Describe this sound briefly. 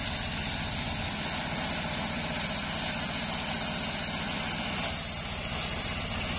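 Homemade engine-driven circular sawmill running steadily while its blade rips lengthwise through a coconut palm log. A high, hissing cutting noise over the engine's hum grows louder in long stretches as the log is pushed through.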